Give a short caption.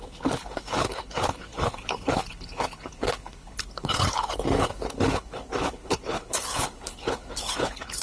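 Hard ice cubes being bitten and chewed: a continuous, irregular run of sharp crunches and cracks.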